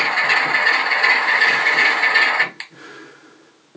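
Bachmann Class 25 model's DCC sound decoder playing a rattly diesel engine sound through the model's small speaker. It cuts off suddenly about two and a half seconds in, followed by a few faint clicks.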